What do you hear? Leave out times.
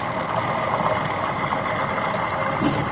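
Model Stirling hot-air engine running steadily, driving a small generator through a string belt, with an even mechanical whirr and a few faint clicks.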